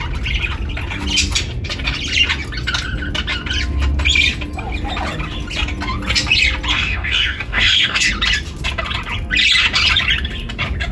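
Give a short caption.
Pet budgerigars chattering in a cage.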